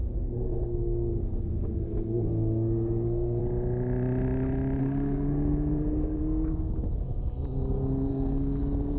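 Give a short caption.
Honda CBX 750's inline-four engine pulling under load, its pitch climbing steadily through each gear and dropping back at each of several upshifts, over a steady rush of wind and road noise.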